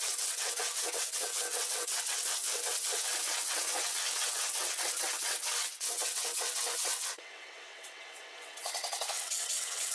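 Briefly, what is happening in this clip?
Quick back-and-forth rubbing strokes on a hard surface, as in hand sanding or scrubbing a part.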